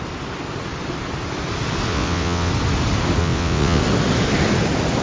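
Ocean ambience: a steady rush of sea and wind, with no distinct strikes or tones, swelling over the first couple of seconds and beginning to fade near the end.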